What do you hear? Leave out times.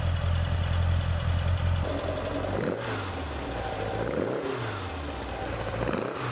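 Porsche 914 1.7/1.8 air-cooled flat-four running through a factory-style exhaust.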